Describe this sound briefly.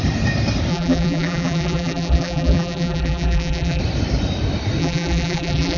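Empty intermodal well cars of a freight train rolling past, their wheels making a steady low rumble on the rails.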